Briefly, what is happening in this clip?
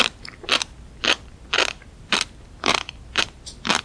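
Close-miked chewing of a mouthful of flying fish roe (tobiko).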